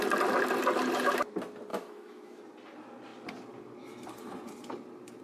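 Single-serve pod coffee maker's pump running loudly as it brews coffee into a mug, cutting off abruptly about one and a half seconds in. After that, a faint steady hum with a few light clicks.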